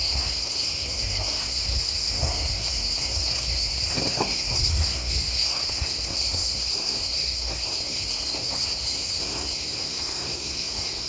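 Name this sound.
cicadas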